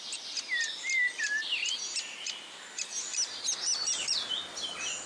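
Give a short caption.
Great spotted woodpecker chick calling from its nest hole.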